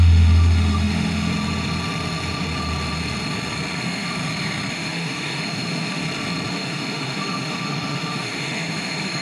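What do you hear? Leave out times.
Gas brazing torch burning with a steady hiss while it heats a copper tube joint at a refrigerator compressor.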